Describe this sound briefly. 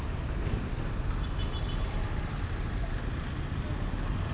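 Street traffic: a steady low rumble of passing road vehicles.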